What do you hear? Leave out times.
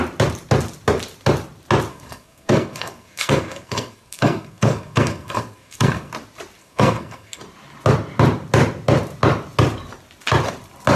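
Hammer blows chipping the concrete fill out of the wall of an antique York safe.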